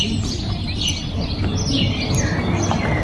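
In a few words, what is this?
bird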